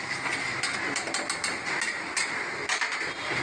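A metal spatula clinking and scraping against a karahi pan while chicken karahi is stirred: a quick, uneven run of sharp metallic clinks over a steady hiss, dying away just before the end.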